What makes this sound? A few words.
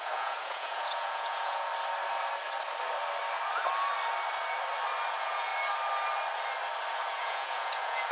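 spray can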